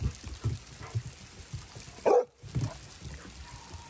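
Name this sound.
hail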